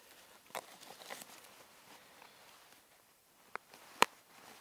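A few short, sharp clicks and small handling noises from fishing tackle being worked by hand while a hook is baited with worms. The loudest click comes about four seconds in.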